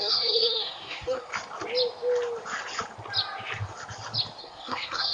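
Milk cream bubbling and crackling faintly in an aluminium karahi as it cooks down into ghee, stirred with a metal spatula. A bird coos softly in the background, with short low calls in pairs during the first half.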